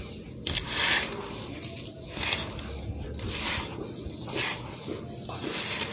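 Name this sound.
sand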